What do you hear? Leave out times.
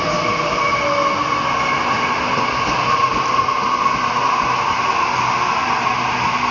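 Waratah double-deck electric train running into the platform with steady wheel and rail noise. Its motor whine falls in pitch as it slows.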